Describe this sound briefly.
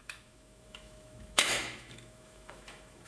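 Thin 0.4 mm brass sheet being bent and pressed by hand: a few light clicks.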